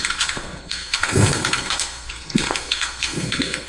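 Typing on a computer keyboard: a fast run of keystrokes spelling out a name, with a brief pause about a second in.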